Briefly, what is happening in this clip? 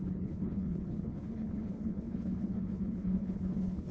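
Steady low rumble of an InterCity passenger coach running at speed, heard from inside the carriage: wheels rolling on the rails, swelling slightly a few times.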